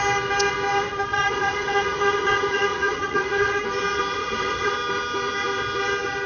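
Car horn held down in one long unbroken blast lasting about eight seconds, a steady single pitch that cuts off near the end. It is a car that keeps honking.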